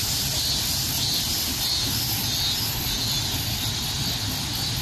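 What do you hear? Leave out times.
Insects chirping in grass.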